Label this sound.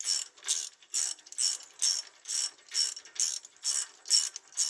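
ratchet wrench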